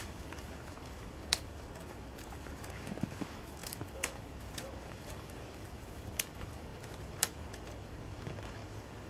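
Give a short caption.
Small twigs snapping sharply as they are broken off snow-covered branches.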